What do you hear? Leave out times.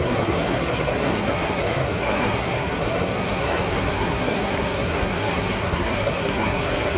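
Passenger coaches of an express train rolling past on the rails with a steady clatter of wheels on the track.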